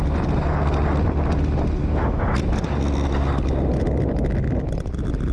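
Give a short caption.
Motorcycle engine running under way, heard from a mount on the bike together with wind rushing over the microphone.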